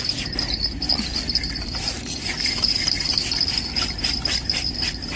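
Spinning reel on a surf casting rod being cranked to bring in a hooked fish: a steady high whine with even ticking, about four a second.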